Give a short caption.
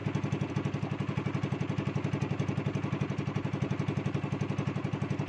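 Engine of a small outrigger fishing boat running steadily under way.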